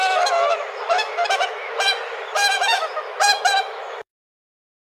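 Swan honking: a run of short nasal calls, a few drawn out longer, over a steady background hiss, stopping abruptly near the end.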